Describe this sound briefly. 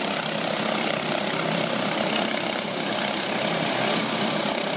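Twin-turbine MD 902 Explorer helicopter running on the ground with its main rotor turning: a steady mix of turbine whine and rotor noise, holding level without spooling up.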